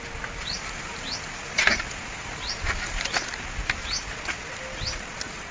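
Light crackling and rustling of fresh leaf strips as a taro-leaf bundle is tied, with a few sharper clicks just before two seconds in. Behind it, a small bird gives short rising chirps, one or two a second.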